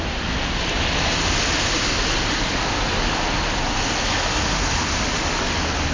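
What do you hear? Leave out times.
Steady street noise.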